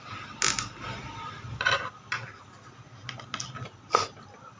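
Eating sounds from rice dressed with soy sauce and cooking oil, eaten by hand: a few short, sharp smacks and clicks of chewing and of fingers working the oily rice on a plate, the loudest about half a second in, with faint room noise between.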